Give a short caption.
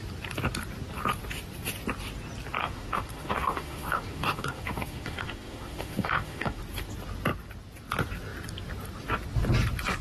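A Jack Russell terrier gnawing and chewing on something held between its paws.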